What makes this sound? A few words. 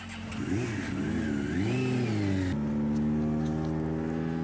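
motorcycle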